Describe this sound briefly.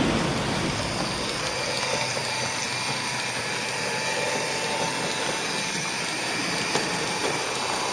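An HO-scale model camera car rolling along the track, a steady quiet running noise with a faint motor whine and a few small clicks from the wheels.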